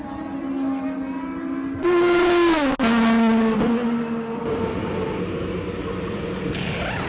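IndyCar's twin-turbo V6 race engine at speed. It holds a steady note, gets much louder about one and a half seconds in, and its pitch falls sharply a second later as it comes off the throttle, then settles into a steadier, lower note.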